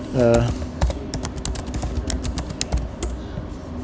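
Typing on a computer keyboard: a quick run of keystrokes from about a second in until near the end, entering a short search query.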